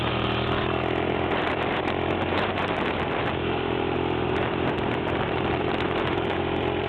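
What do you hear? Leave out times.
Honda Recon 250 ATV's single-cylinder four-stroke engine running while under way.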